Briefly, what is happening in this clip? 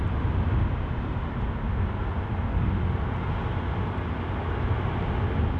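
Steady low rumble of distant engines in port traffic, an even drone with no distinct events.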